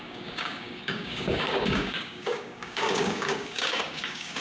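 Light knocks and rustling of tools and parts being handled at a workbench, a few soft clunks spread through it.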